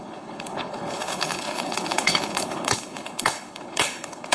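Hammer striking red-hot rebar laid on a flint rock used as an improvised anvil: five sharp metallic blows about half a second apart in the second half.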